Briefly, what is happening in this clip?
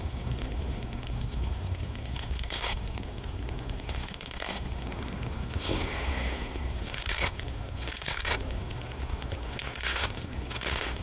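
Carving knife slicing shavings off a wooden fox figure being whittled by hand.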